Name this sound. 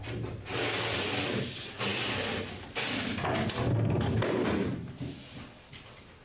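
drywall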